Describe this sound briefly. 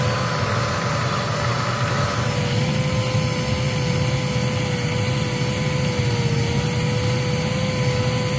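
Hoover Z400 vacuum cleaner motor spinning up.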